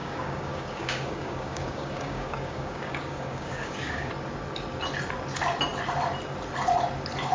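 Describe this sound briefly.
Close-up hand-eating sounds.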